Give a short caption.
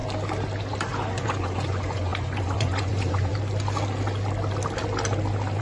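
Meat and bottle-gourd curry bubbling at a simmer in an aluminium pot, stirred with a metal spatula that makes small scrapes and clicks against the pot. A steady low hum runs underneath.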